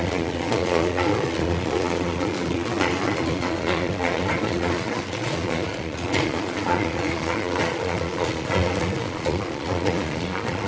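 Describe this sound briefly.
Industrial wood shredder driven by an electric motor, running under load as it chops wood waste, with a steady low hum and a dense crackling. Shredded wood chips clatter continuously out of the discharge chute into a plastic tub.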